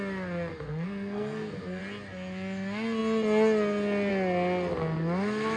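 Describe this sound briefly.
Ski-Doo 600RS snowmobile's two-stroke twin engine running hard at high revs while the sled is ridden through snow and spun in circles, its pitch holding fairly steady with repeated dips and recoveries.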